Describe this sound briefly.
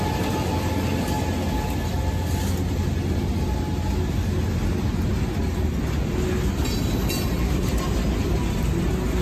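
CSX GP38-3 diesel locomotive, with its 16-cylinder EMD engine, rumbling heavily as it rolls slowly past at close range.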